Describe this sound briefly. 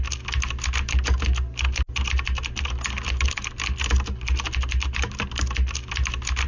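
Fast, continuous computer keyboard typing over a steady low hum. It repeats as a loop.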